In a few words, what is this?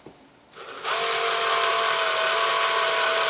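drill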